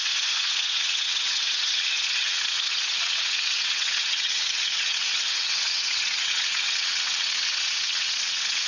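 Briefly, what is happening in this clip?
Garlic, cherry tomatoes and broccoli frying in olive oil in a cast-iron skillet over charcoal: a steady, even sizzle.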